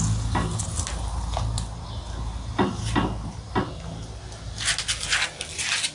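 Metal tongs handling a steak in a ceramic dish of cooking juices: scattered soft clicks of metal on ceramic and wet squishes of the meat, coming quicker near the end. A low steady hum sits under the first half.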